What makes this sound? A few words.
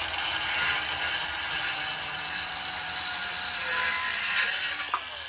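circular saw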